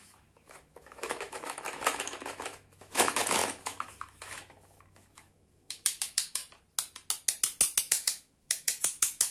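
Plastic toy food and utensils being handled, with two spells of dense rustling and clattering, then a fast run of light sharp taps, several a second, from a plastic toy knife tapping against a toy tomato and a toy cutting board.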